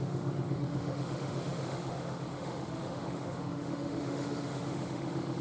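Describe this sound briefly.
Diesel engines of the car ferry Barfleur running as she gets under way: a steady low drone with a fast throb.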